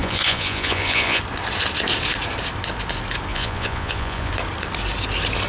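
Torn pieces of watercolour paper being handled and gathered, giving faint scattered rustles and small clicks.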